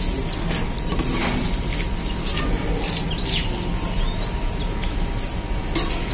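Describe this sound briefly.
Small birds chirping now and then, with a spatula scraping and scooping rice out of a pot in short strokes.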